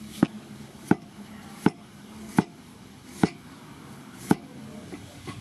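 Cleaver chopping ginger into slices on a thick wooden chopping block: six sharp knocks, about one every three-quarters of a second.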